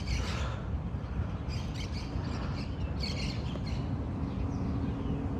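Birds chirping in a tree: three short bursts of calls over a low steady rumble.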